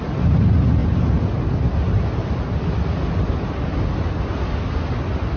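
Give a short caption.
Thunderstorm heard from inside a tent: steady heavy rain and wind noise.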